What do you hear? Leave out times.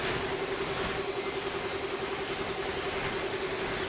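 Paint spray gun hissing steadily as it sprays a coat onto a plastic scooter fairing panel, over a steady motor hum.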